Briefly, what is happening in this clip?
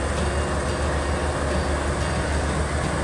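Maxxi Bimo 102L rice combine harvester running close by, a loud, steady engine drone with continuous machinery noise.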